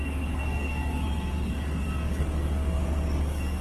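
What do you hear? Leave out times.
Steady airport apron noise from parked jet aircraft and ground equipment: a high-pitched whine over a low drone.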